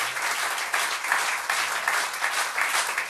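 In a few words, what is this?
applause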